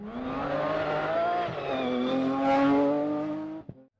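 A racing car's engine accelerating hard, its pitch climbing, dropping briefly at a gear change about two seconds in, then climbing again before fading out near the end.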